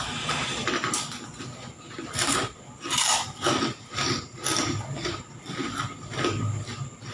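Shells of boiled balut eggs crackling as they are cracked and peeled by hand, with chewing; a string of short crackles, the sharpest right at the start.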